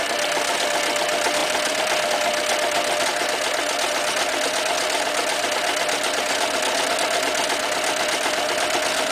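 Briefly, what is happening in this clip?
Toyota 9060 electric sewing machine stitching through a thick imitation-leather plastic belt: a steady motor whine with the needle mechanism running. The pitch creeps slowly upward.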